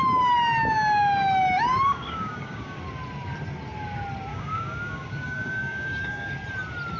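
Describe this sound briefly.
Police car sirens wailing.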